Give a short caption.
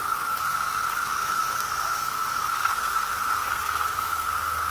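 A dense chorus of cicadas makes one steady, unbroken drone over the babble of a shallow rocky stream.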